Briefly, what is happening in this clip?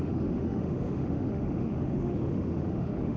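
Steady cabin noise of a Boeing 737-700 in flight: the CFM56-7B engines and the airflow past the fuselage, heard from inside the cabin at a window seat. The noise is even and deep, with no change in pitch or level.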